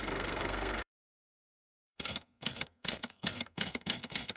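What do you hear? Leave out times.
Old film projector running with a steady clatter and hum.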